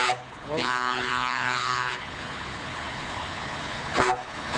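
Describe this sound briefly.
Truck horns sounding as trucks drive past with their diesel engines running.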